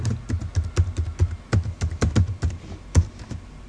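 Typing on a computer keyboard: an irregular run of quick key clicks that thins out near the end.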